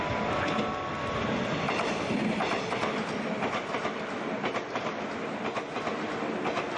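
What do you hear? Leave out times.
A JR 185 series electric multiple unit running past, its wheels clicking over the rail joints in quick runs of clicks.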